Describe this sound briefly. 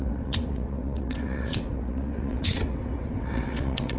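Irregular sharp metallic clicks from a pick and tension tool working the pin tumblers of a 1988 Ford F250 ignition lock cylinder, which is being picked open without a key.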